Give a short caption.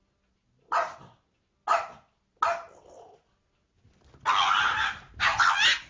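Small dog barking and yelping.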